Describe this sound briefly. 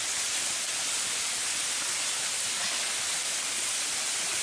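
Wood fire crackling.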